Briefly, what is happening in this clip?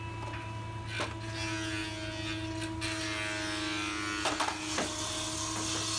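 Hand-sanding a painted wooden box frame: rapid scratchy rubbing strokes back and forth along the wood.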